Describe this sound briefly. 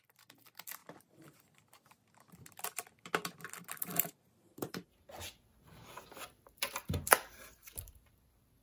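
Hand work on a plastic part.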